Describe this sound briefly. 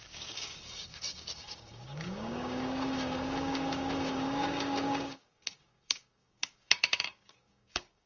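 A blacksmith's hand hammer striking hot wrought iron on an anvil.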